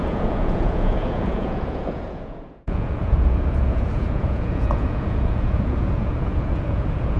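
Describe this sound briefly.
Train station ambience.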